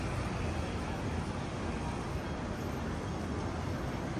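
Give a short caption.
City street traffic.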